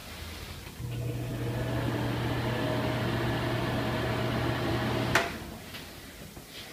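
Bathroom exhaust fan switched on: its motor hums steadily with an airy whir, then it is switched off with a click about five and a half seconds in.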